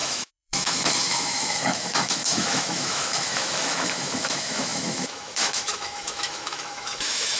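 Small wood campfire crackling, with irregular sharp pops and snaps over a steady hiss.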